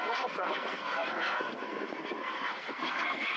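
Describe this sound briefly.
Radio-controlled model MiG-29 jet flying past with a steady engine whine.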